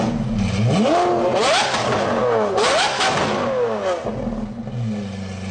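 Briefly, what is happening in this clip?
Lamborghini supercar engine idling and being blipped: its pitch swoops up and falls back several times.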